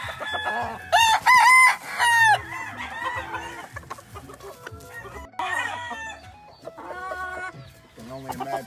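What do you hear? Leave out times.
Spangled Butcher gamefowl roosters crowing again and again, with hens clucking between the crows.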